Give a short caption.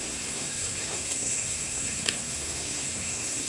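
Steady hiss of background noise.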